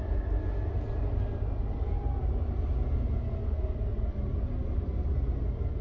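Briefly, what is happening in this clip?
Volvo B9TL Wright Gemini double-decker bus under way, heard from the upper deck: a steady low rumble of the diesel engine and running gear.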